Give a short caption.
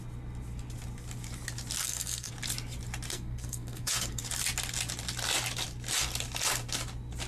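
Foil wrapper of a Panini Chronicles basketball card pack being torn open and crinkled by hand.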